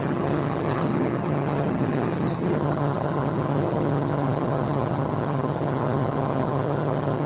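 Steady low engine rumble and hiss of a ship under way, shifting abruptly about two and a half seconds in, after which a faint steady tone runs through it.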